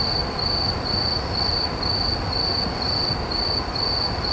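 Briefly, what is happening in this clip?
Crickets chirping: a steady high trill over an even background hiss.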